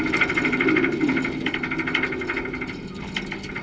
contact mic on babystay
the city, the country & me: july 8, 2011
Workum, The Netherlands, 8 July, 13:43